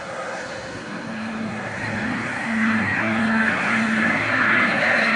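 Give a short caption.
Jet noise from an F-22 Raptor's twin turbofan engines during a display pass, growing steadily louder as the jet closes in.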